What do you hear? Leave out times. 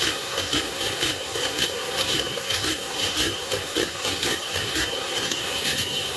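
Electric hand mixer running with its twin beaters whisking raw eggs to a froth in a plastic bowl. It makes a steady motor whir with a held high tone, over which come frequent irregular clicks.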